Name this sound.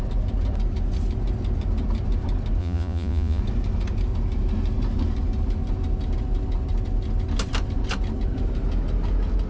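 locomotive engine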